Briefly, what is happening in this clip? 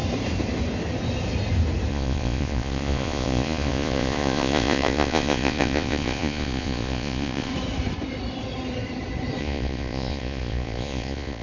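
Norfolk Southern intermodal freight train rolling past: a steady rumble of wheels on rail.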